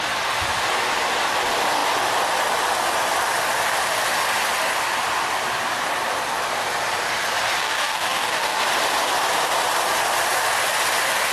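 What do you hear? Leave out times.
Lionel NW2 diesel model locomotive and its passenger cars running around an oval of track: the electric motor's whir and the wheels rumbling on the rails, swelling and fading as the train circles.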